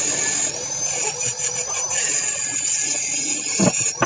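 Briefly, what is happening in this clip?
Small pond waterfall splashing steadily into a koi pond.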